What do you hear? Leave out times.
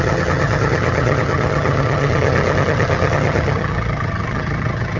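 Old light dump truck's engine running under load as it creeps loaded with gravel, revving up and easing off several times.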